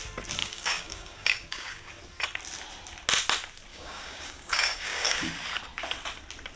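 Irregular sharp clicks, clinks and knocks of hard objects being handled during porcelain floor-tile laying, about a dozen over the span, with louder knocks near the middle and toward the end.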